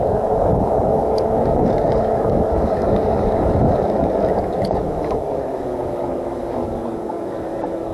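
Riding noise on a moving e-bike: wind rushing over the microphone and tyre noise, with a faint steady hum. About two-thirds of the way through, the hum sinks a little in pitch and the noise eases off.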